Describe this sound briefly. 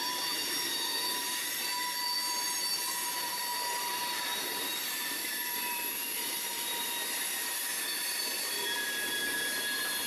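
Freight locomotive horn blowing for a grade crossing.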